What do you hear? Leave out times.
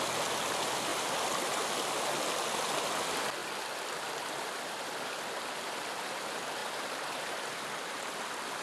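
Snowmelt stream running over rocks between sheets of ice.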